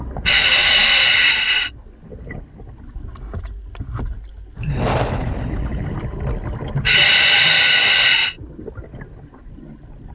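Scuba diver breathing on open circuit through an OTS Guardian full face mask. There are two sharp hissing inhalations through the demand valve, each about a second and a half long and six seconds apart. Between them comes a longer, lower rushing exhalation of bubbles.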